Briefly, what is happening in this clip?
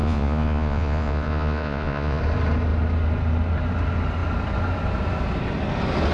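Loaded logging trucks passing at close range: heavy diesel engines pulling under load with tyre and road noise.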